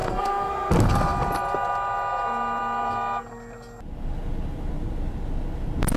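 Car horn held on steadily for about three and a half seconds, with a sudden loud thump about half a second in. After a cut, steady road and wind noise from a moving car, louder near the end.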